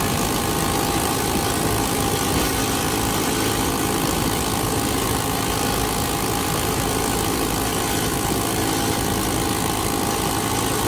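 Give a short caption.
Coleman CT200U minibike's single-cylinder engine, breathing through a 30 mm PWK carburetor, running steadily.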